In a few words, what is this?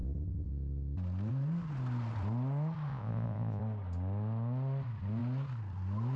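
car engine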